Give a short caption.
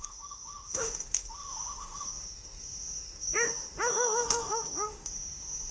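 Repeated animal calls, which may be a dog barking, over a steady high insect drone. There are scattered sharp crackles of dry twigs and brush as a hand pushes through the undergrowth.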